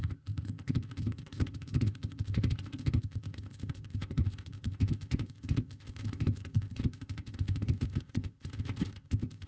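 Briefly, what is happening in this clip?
Fast typing on a mechanical keyboard with clicky Cherry MX Blue switches: a dense, continuous run of key clicks. It is first heard without O-rings, and later with rubber O-ring dampeners on the keycap stems, which keep the keys from bottoming out and so make them quieter.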